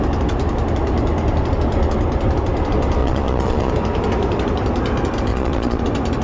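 Diesel locomotive engine running close by with a steady low rumble and a rapid, even clatter as the helper engine creeps back toward the coach to be coupled.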